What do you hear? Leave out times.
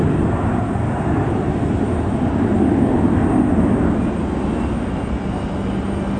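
Jet engines of a twin-engine business jet at takeoff power as it climbs away.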